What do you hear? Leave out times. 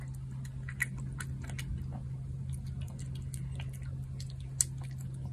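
A cat eating shredded wet food from a plate.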